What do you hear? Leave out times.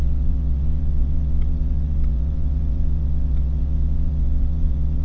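Loud, steady electrical mains hum: a constant low buzz with its overtones, with a few faint light clicks over it.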